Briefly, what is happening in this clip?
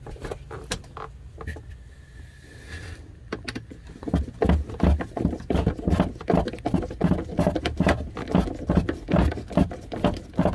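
Hand screwdriver driving a Phillips screw into the plastic spring cartridge of an RV toilet, clicking over and over as it is turned.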